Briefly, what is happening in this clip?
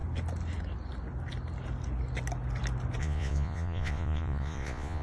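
A bull terrier's mouth licking and gnawing at a whole raw chicken: many small, irregular clicks and mouth noises, over a steady low hum.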